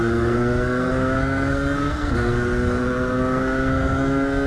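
Yamaha DT125X's two-stroke single-cylinder engine pulling under acceleration. The revs climb steadily, drop at an upshift about two seconds in, and climb again.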